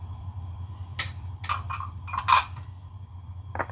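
Glass and ceramic bowls clinking and knocking against each other and the tiled counter as they are handled and set down: about five separate clinks, the loudest about two seconds in, over a steady low hum.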